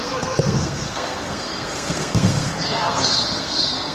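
A football being kicked on a grass pitch: two dull thuds about a second and three quarters apart.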